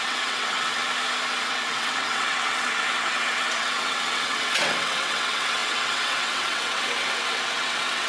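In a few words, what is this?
steam locomotive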